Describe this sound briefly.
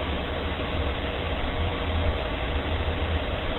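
Steady room tone of a surveillance-camera recording: even hiss over a low hum, with a few faint steady tones and small irregular rises in level.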